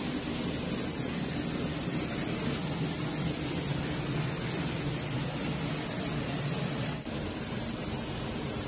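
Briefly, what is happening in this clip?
Rushing water of a small waterfall and cascading stream, a steady hiss.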